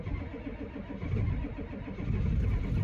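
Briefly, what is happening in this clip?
1993 Ford F-250's 7.3 IDI V8 diesel being cranked on a cold start after sitting for weeks, on a battery expected to be weak. A few clicks come first.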